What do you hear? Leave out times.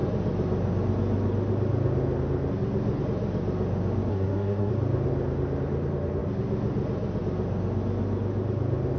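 Bus engine running as the bus drives off, its pitch stepping up and down as it moves through the gears, growing slowly fainter.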